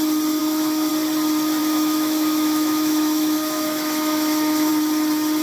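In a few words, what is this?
blender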